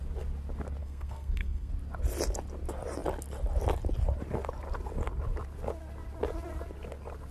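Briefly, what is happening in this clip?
Close-miked chewing and crunching of spicy chicken feet, a steady run of small wet clicks and crackles with a few louder cracks.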